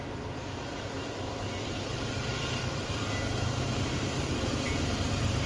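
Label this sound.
freight train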